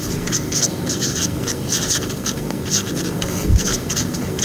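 A red felt-tip marker writing on paper: faint, quick scratchy strokes one after another. One soft low knock comes about three quarters of the way through.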